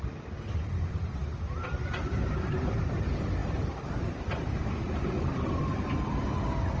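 Outdoor ambience beside a steel roller coaster: a steady low rumble with a few sharp clicks scattered through it and faint thin tones in the background.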